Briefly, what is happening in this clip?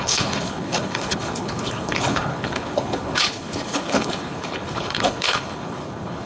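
Sharp metallic clicks of bayonets being fixed onto rifles.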